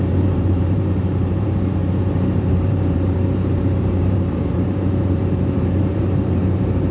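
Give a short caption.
Engine and propeller of a small high-wing aircraft in flight, heard inside the cabin: a loud, steady low drone that does not change in pitch.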